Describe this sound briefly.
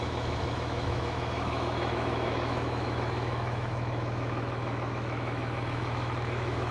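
Heavy diesel engine of a large recovery vehicle idling steadily.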